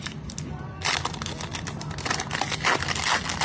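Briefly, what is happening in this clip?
A foil trading-card pack wrapper is torn open and crinkled by hand.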